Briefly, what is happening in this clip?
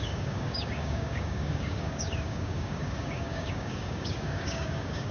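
Birds calling with short, quick high chirps that sweep downward, scattered irregularly, over a faint low background rumble.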